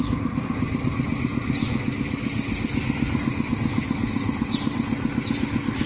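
A small engine running steadily nearby: a low, even rumble with a rapid flutter. A faint, thin, high steady tone sits above it and stops near the end.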